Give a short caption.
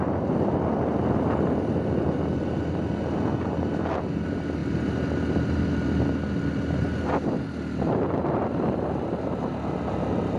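Motorcycle engine running steadily at riding speed, with wind rushing over the microphone.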